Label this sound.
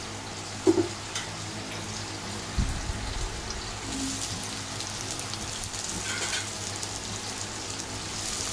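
frying onions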